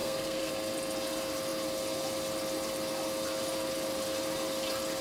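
Water running steadily through the sand channels of a model river on a stream table, under a steady hum.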